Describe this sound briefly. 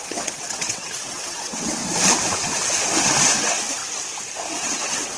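An Asian elephant wallowing in a muddy pool, sloshing and splashing the thick muddy water as it rolls and shifts its body.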